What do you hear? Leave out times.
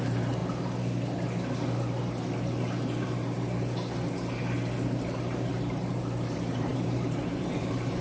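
Reef aquarium frag system's water circulation: water steadily running and pouring over a constant low pump hum.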